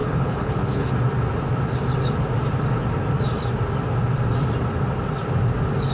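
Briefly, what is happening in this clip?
A steady low hum, with small birds giving many short, high chirps scattered throughout.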